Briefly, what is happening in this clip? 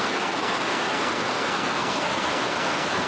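Steady rush of the Whirlpool Rapids, Class 6 white water with large standing waves on the Niagara River.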